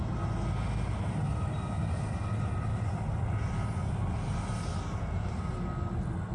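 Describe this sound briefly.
Diesel engines of a Caterpillar excavator and a semi tractor running, with backup alarms beeping steadily at two alternating pitches as the excavator drives onto a lowboy trailer.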